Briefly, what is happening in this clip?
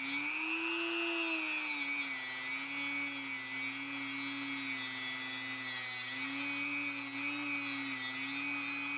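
A few light handling clicks.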